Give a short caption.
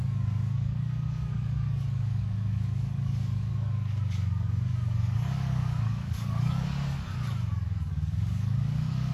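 Kawasaki KRX side-by-side's engine running at low revs.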